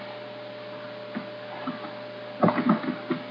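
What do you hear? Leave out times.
Computer keyboard typing.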